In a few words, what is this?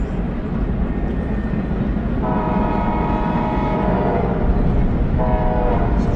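train horn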